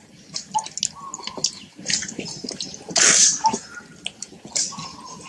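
A macaque eating a green banana: faint chewing, small clicks and squishy peel sounds, with one brief louder hissing burst about three seconds in.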